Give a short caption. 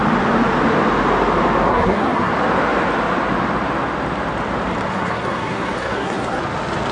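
Road traffic noise.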